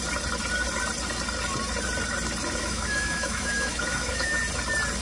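Water running steadily from a kitchen tap into a large stockpot of beef bones, filling it.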